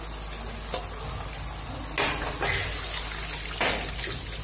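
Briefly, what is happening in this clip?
Utensils clinking against a plate and a non-stick kadai as cooked beef pieces are tipped into frying onion and tomato masala, with a low sizzle underneath.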